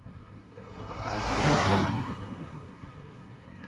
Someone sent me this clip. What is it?
Sound effects > Vehicles
car driving by
automobile, car, drive, driving, vehicle